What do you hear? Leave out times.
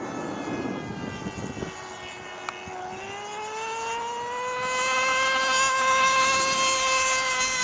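Small two-stroke nitro engine (OS .30VG) of an OFNA Violator RC car screaming at high revs.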